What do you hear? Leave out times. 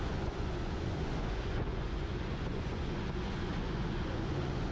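Raj Hamsa X-Air Hanuman ultralight's engine and propeller running steadily on approach, heard from inside the open cockpit with heavy wind rushing over the microphone.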